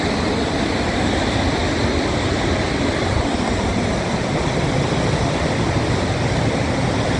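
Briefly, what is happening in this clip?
Steady rushing wind buffeting the microphone.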